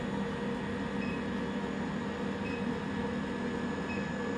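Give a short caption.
A 40 kW induction heater running steadily as it heats a steel flat bar red hot in its coil.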